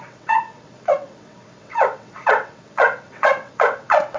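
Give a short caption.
Homemade wingbone turkey call yelping: three spaced notes.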